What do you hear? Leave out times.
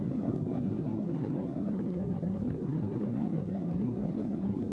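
Cabin noise of an Embraer 195 jet airliner just after a night takeoff: the CF34 turbofans and the rushing air make a loud, steady rumble.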